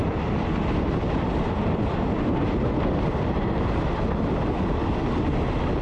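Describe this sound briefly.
Steady rush of air buffeting the microphone out of the open window of a moving passenger train, over the train's running noise on the rails.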